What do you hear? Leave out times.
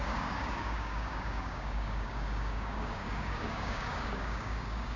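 Steady city road traffic.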